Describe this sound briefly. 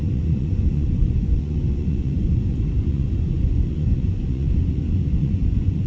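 Airliner cabin noise on descent: a steady low roar of engines and airflow.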